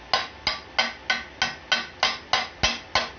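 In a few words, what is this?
hammer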